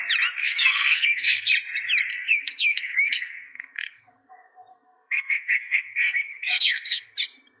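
Many small birds chirping and twittering together, with quick rising and falling calls overlapping. The chatter dies away for about a second midway, then starts again abruptly.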